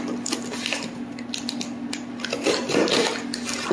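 A cardboard shipping box being handled and opened: a scattered string of light clicks, taps and scrapes.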